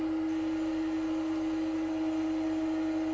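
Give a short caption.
Simulated CNC lathe running a turning program in a lathe-simulator app: a steady hum at one unchanging pitch from the virtual spindle and machine.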